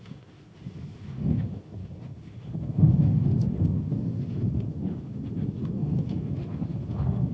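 Wind buffeting an outdoor microphone: an uneven low rumble that swells briefly, then grows louder about three seconds in and keeps on, with a few faint clicks over it.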